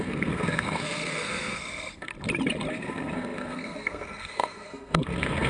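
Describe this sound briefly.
A scuba diver breathing through a regulator underwater.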